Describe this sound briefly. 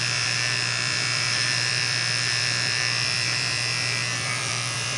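Electric beard trimmer running with a steady low buzz as it cuts along the beard.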